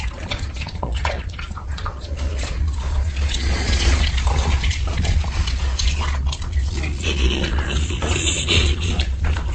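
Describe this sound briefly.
Small dog (Shih Tzu) chewing and crunching a dog treat: faint, irregular crunches and clicks.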